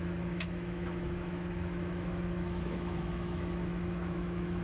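Party boat's engine running with a steady drone and a constant low hum, with a short click about half a second in.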